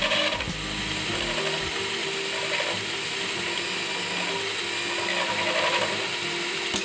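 DeWalt 20V XR cordless drill boring a hole through a layered panel of sheet metal, fiberglass and metal underneath, running steadily under load with a rough, chattering cut, then stopping suddenly near the end.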